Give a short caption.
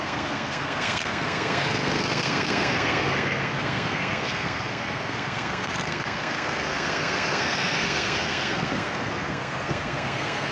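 Steady road traffic noise from passing cars and trucks, swelling several times as louder vehicles go by.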